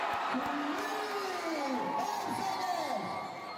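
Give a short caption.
Live basketball play on a concrete court: the ball bouncing, sneakers squeaking and a crowd shouting.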